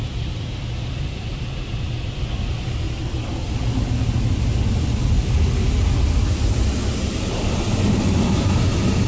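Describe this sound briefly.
Belanger Saber SL1 touchless car wash working over the car, heard from inside the cabin: spray and water striking the body and glass over a steady low rumble.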